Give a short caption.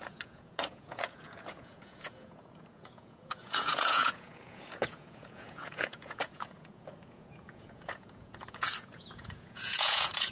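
Toy front-loader garbage truck and toy dumpster being handled: scattered small clicks, scrapes and rattles of toy parts.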